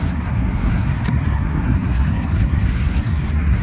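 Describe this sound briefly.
Low, steady rumble of wind on the microphone, with a few faint clicks from a hand handling a small metal key.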